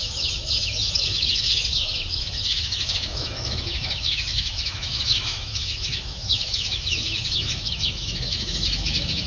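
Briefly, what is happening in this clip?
Many small birds chirping continuously, a dense high-pitched twittering over a faint low background rumble.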